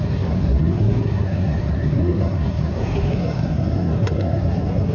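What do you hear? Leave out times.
A car running, a steady low rumble.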